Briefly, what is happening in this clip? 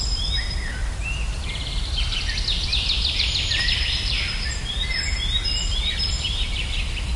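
Birds singing.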